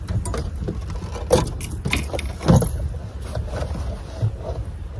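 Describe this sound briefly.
Scattered clicks, rattles and rustles of fishing lures and tackle being handled while a new lure is picked out.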